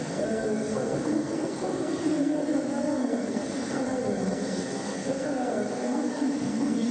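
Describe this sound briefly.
Voices talking over the steady hum and hiss of a machine milking unit running on a cow.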